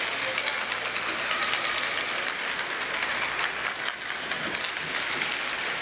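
Ice rink ambience: a steady low hum with many scattered sharp clicks and clacks from hockey sticks and skates on the ice.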